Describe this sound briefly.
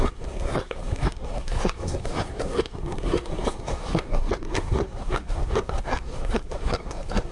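Soft, powdery shaved ice being bitten and chewed close to a lapel microphone: a dense, rapid, uneven run of crunches.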